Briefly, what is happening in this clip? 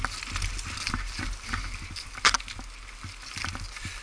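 Bicycle riding over a rough woodland dirt trail: irregular clattering knocks and clicks from the bike and its tyres bumping over the ground.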